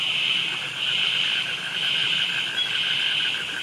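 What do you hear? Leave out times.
Loud, continuous high-pitched chorus of tropical cicadas and crickets with a slight pulsing.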